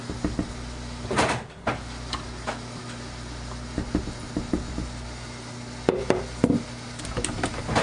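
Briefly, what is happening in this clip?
Scattered clicks and knocks, about half a dozen, over a steady low hum, from a soap-making setup where liquid is poured into a plastic tub of oils with a stick blender standing in it.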